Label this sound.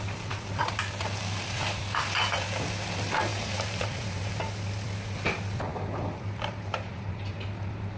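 frying pan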